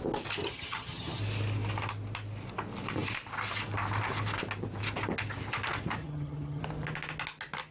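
Handling noise from a wire tarp clamp with 3D-printed flexible tips: many quick small clicks and taps as it is worked and clipped onto a sheet of paper, with paper rustling, over a faint steady low hum.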